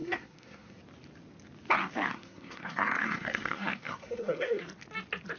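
Foxes snarling and growling in a squabble over a carcass: a sharp snarl about one and a half seconds in, a harsh hissing snarl, then a wavering growl and quick yelps near the end.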